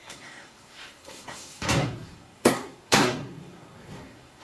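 Air-powered pneumatic cutter snapping shut on a wooden stick: three loud, sharp snaps in a little over a second, starting about one and a half seconds in, with a few fainter clicks around them.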